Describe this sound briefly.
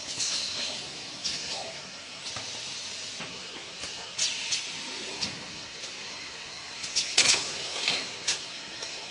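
Toilet-paper roll bundle wrapping machine running.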